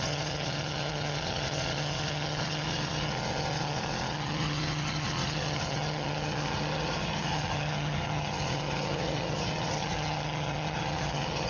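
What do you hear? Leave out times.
Stihl KM 131R KombiMotor's small four-stroke 4-MIX engine running steadily at near-constant speed, driving the FH-KM cutter-bar attachment while trimming bushes, with only slight swells in level.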